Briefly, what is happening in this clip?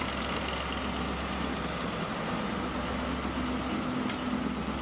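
Caledonian Sleeper coaches rolling slowly past, with wheel and rail noise and scattered knocks.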